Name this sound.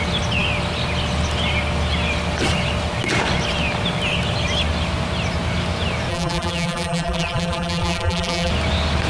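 baseball mitt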